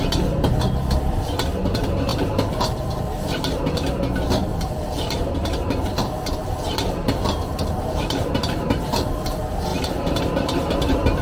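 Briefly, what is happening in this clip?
Metal ladle rapidly scraping and clanking against a wok as fried rice is stir-fried and tossed, with sizzling.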